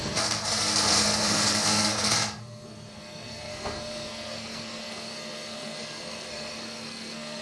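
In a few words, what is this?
MIG welder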